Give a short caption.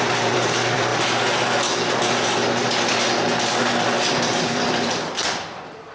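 LiftMaster garage door opener running, its motor humming with a rattle from the drive and the sectional door moving on its tracks.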